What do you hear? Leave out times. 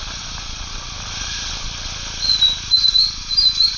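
Wind and road noise from a moving motorcycle on a wet road: a steady hiss over a low rumble.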